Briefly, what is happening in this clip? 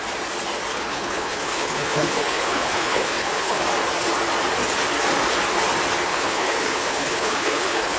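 Water gushing from a pump hose into a flood test tank, a steady churning rush.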